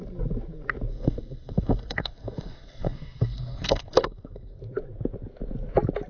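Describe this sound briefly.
Muffled underwater noise: a continuous low rumble of water moving against the equipment.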